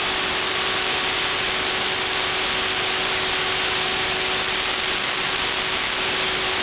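Steady static hiss with a faint steady hum through it, the empty audio channel of an analog FPV video link. The hiss flutters slightly in loudness in the second half.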